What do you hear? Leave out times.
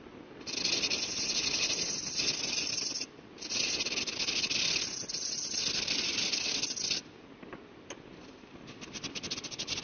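A flat abrasive tool is scraped against the outside of an old brass bowl to work its surface. It comes as three long, harsh, hissing passes, the last one breaking into rapid short strokes, with faint ticks and handling between them.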